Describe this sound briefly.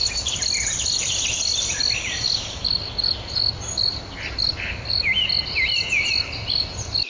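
Outdoor nature ambience.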